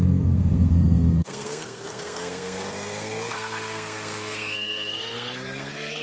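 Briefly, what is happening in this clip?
V6 engine with six individual throttle bodies and open velocity stacks, running and revving.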